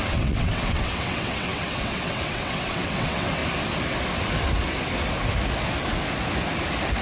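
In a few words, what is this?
waterfall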